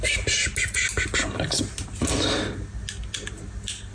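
Small metal tools clicking and tapping while the bleed port screw of a hydraulic disc brake is worked loose: a quick run of clicks, a short scrape a little after two seconds, then a few sparse clicks.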